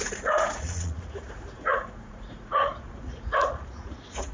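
A dog barking repeatedly in short single barks, about one a second, five times.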